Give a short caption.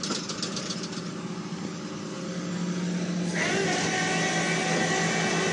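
Flatbed tow truck's hydraulic winch running as it pulls a car up the bed. It makes a steady droning whine of several tones.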